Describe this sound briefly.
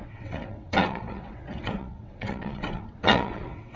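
Perforated metal slotted spoon scraping and clinking against the steel bowl of molten pewter as the slag is skimmed off, in a run of irregular taps and scrapes.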